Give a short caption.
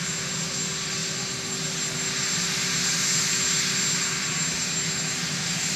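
Steady turbine whine and hiss from a parked Sikorsky VH-3 Sea King helicopter, its rotor blades not turning, with a constant high tone and a low hum underneath.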